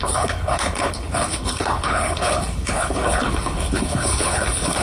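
A spoon stirring thick batter in a large metal basin, with irregular scrapes and light clicks against the metal, as wheat flour is poured in from a paper bag.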